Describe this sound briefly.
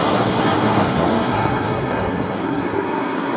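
Boeing 737's twin CFM56 jet engines as the airliner passes low overhead on final approach with its landing gear down.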